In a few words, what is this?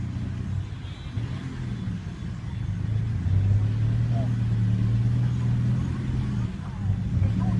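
voices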